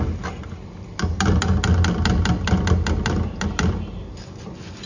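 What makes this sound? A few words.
skimmer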